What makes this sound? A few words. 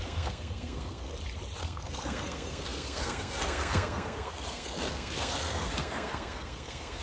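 waves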